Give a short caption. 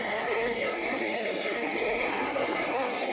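Skotee 240 stump grinder on a New Holland TM 180 tractor, running at full speed as its rotor grinds stumps and soil, a loud steady whine over dense machinery noise.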